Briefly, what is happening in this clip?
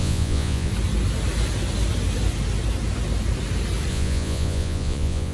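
Sea waves breaking and splashing against shoreline rocks, with wind buffeting the microphone in a steady low rumble.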